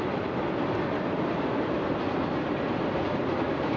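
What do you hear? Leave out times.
Freight cars of a long freight train rolling across a high steel trestle bridge: a steady, unbroken noise of wheels and cars on the steel span.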